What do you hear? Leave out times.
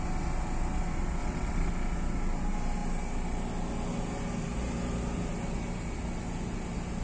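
Steady, loud machinery running.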